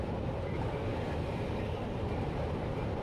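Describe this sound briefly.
Steady engine and road noise inside a bus travelling at motorway speed, an even low-pitched drone with tyre hiss and no distinct events.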